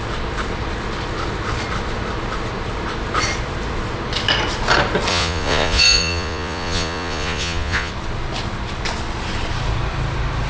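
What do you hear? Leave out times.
Hand work with a wooden strip at a steel bench vise.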